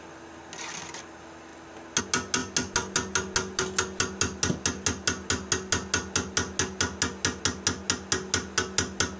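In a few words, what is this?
stick blender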